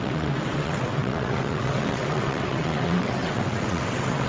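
Steady beachfront street ambience: passing road traffic with a low engine hum, over a soft wash of light surf.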